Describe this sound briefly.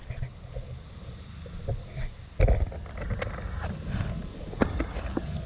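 Water sloshing and splashing in the shallows as a landed peacock bass is held in the water by a lip gripper, with wind buffeting the microphone and scattered handling knocks.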